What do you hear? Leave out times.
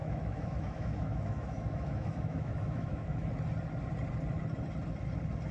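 Finger Lakes Railway diesel freight train passing: the locomotives' engines give way to the steady low rumble of freight cars rolling over the rails.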